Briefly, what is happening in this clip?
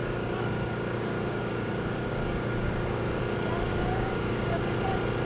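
Steady engine-like hum running evenly, with faint voices in the background.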